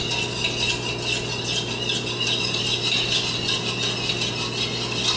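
Wire whisk beating milk and egg in a bowl, its tines clicking rapidly and steadily against the sides of the bowl.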